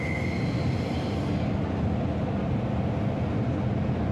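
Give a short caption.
MTR M-Train metro train running with a steady low rumble.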